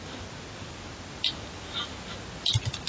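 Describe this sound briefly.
Scattered computer mouse and keyboard clicks.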